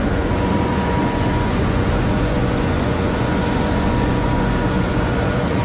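Steady machinery noise of a ship's engine room: an even hum and hiss with no breaks.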